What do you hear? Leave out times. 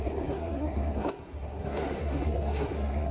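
GM-engined LDE 2100 diesel-electric locomotive rolling slowly toward the listener. Its engine runs with a steady low rumble and a steady mid-pitched hum.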